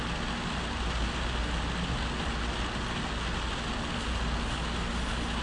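Steady background hiss with a low hum underneath and a faint steady tone: the recording's noise floor while nothing else sounds.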